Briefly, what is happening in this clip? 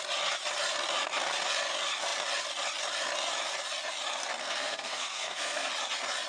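Hand-cranked ice auger boring through pond ice: a steady rasping grind of the blades biting the ice.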